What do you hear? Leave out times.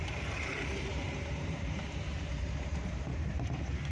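Steady low rumble of a vehicle driving on a wet road, heard from inside the vehicle.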